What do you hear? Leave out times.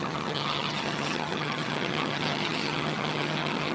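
Lift-type concrete mixer machine running steadily, a loud continuous engine-and-machinery noise that does not let up.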